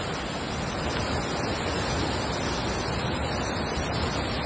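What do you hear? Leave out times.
Steady rushing of a flooded mountain stream: fast muddy water in a normally dry gully bed, swollen by heavy rain.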